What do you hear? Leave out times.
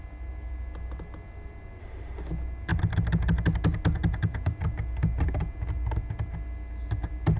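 Computer keyboard typing.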